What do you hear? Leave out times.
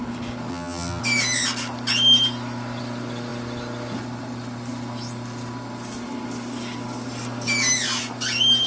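Oil well pumpjack running: a steady low drone from its drive.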